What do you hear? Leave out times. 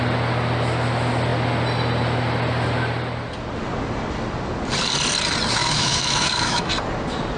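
A steady low machine hum.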